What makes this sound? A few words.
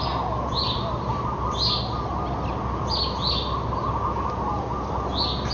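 birds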